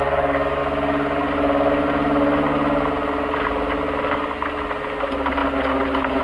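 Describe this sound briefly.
Kia Sportage engine running under way, heard from inside the cabin.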